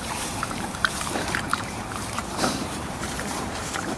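A pig chewing strawberries with its mouth open, making wet smacking and clicking sounds.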